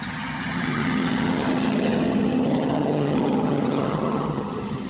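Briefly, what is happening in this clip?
A passing engine.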